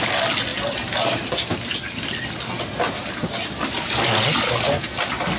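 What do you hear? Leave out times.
Water sloshing and trickling in a plastic basin as a hand stirs through a pile of blue swimming crabs, with small clicks and knocks of crab shells against each other.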